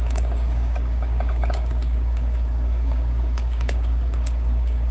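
Scattered small clicks of a plastic LOL doll head being handled and pressed onto its plastic body, over a steady low hum.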